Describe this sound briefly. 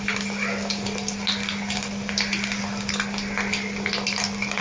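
Battered fritters deep-frying in hot oil in a wok: scattered pops and crackles of the oil, with a few clattering metal-on-pan moments, over a steady low hum.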